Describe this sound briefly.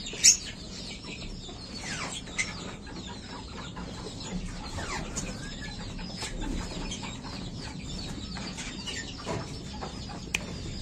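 Japanese bantam chickens clucking and calling in their coop.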